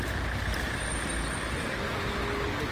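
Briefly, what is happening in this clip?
Road traffic on a wet city street: a steady low rumble and tyre noise from passing vehicles.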